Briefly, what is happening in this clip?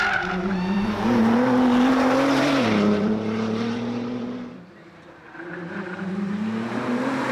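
Nissan R35 GT-R's twin-turbo V6 driven hard past the listener several times, revving up through the gears and dropping in pitch as it lifts off for corners.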